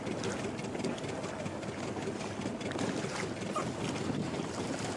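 A small motorboat's engine running steadily at low speed.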